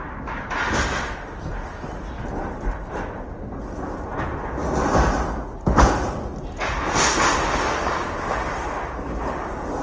Sound effects > Objects / House appliances
Đưa Miến Tôn Lên Nắp Nhà - Thin Metal On House Roof
Sound from move long metal tôn put on house roof. Record use iPhone 7 Plus smart phone. 2025.12.30 16:53